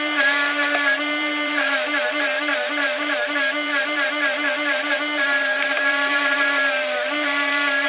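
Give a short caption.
Record Power bench grinder running with a steady motor hum, a cast aluminium bronze piece held against its wheel.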